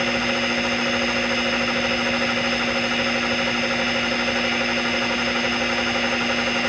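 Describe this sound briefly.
Seagate ST-212 MFM hard drive running with its cover off during a seek test: a steady spindle whine with several fixed tones, under the fast, even chatter of the stepper-motor actuator moving the heads across the tracks. The drive is ruined and can no longer store data.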